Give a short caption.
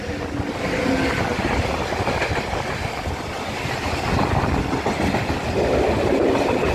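Freight train passing, its wagons clattering over the rail joints, with some high-pitched wheel squeal in places.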